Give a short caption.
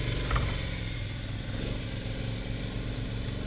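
ATV engine running under way, its pitch rising and falling repeatedly as the throttle is opened and eased off.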